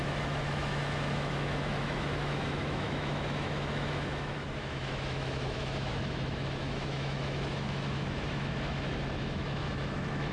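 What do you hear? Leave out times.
Motorcycle engine running steadily while riding, over a thick rush of wind and road noise.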